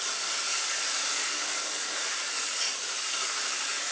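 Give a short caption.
Homemade belt grinder starting up and grinding a piece of steel, with the steady rasp of the running belt against the metal.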